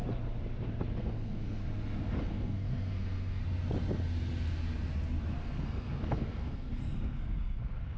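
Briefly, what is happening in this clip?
Wind buffeting on the microphone of a moving car, a steady heavy rumble.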